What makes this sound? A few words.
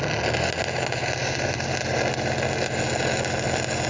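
welding arc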